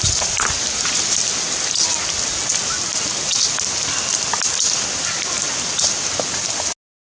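Small wood fire crackling: scattered sharp pops over a steady soft hiss. The sound cuts out for about half a second near the end.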